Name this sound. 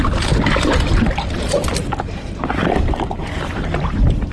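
fish splashing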